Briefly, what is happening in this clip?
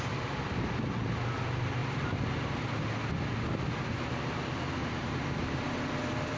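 Scania P310 truck's diesel engine running under way, heard from inside the cab: a steady low drone with road and tyre noise.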